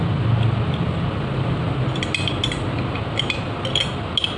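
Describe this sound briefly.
A metal spoon scraping and clinking against a glass jar while someone eats overnight oats from it.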